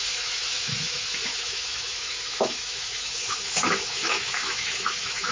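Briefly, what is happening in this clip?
Garlic-ginger paste and whole spices sizzling in hot oil in a pressure cooker, a steady hiss, with a few clicks and scrapes of a metal spoon stirring against the pot.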